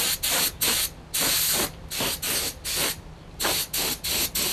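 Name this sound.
spray gun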